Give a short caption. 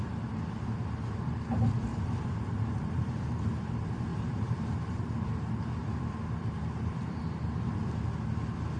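Steady low rumble of tyre and engine noise inside a moving car's cabin.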